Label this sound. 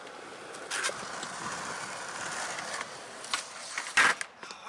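skateboard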